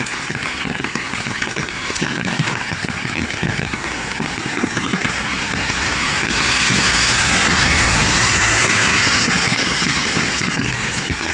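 Steady rain, with many sharp drops pattering close by on an umbrella. In the second half a broad hiss swells and then fades.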